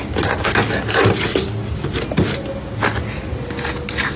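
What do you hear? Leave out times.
Pink cloud slime mixed with instant snow being kneaded and stretched by hand.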